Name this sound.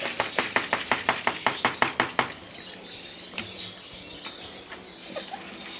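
parrot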